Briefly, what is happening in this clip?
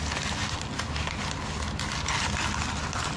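Rustling and clicking of a camping stove's carry pouch and packaging being handled.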